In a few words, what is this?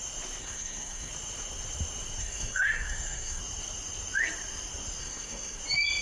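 animal calls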